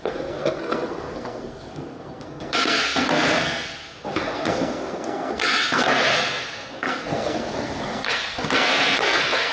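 Skateboard rolling on a smooth concrete floor, with sharp clacks of the board popping and landing several times.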